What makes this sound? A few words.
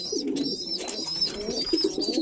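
pigeon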